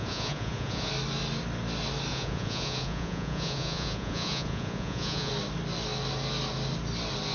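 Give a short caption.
Bench grinder running with a wire wheel while small metal plane parts are pressed against it in short passes: a steady motor hum under irregular bursts of scratchy hiss as the wire brushes the parts clean.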